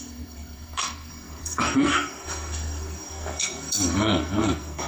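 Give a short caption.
Several sharp clicks and clinks of small hard objects being handled.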